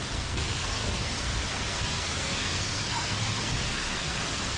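Steady hiss of spraying and falling water from a water-park splash play structure.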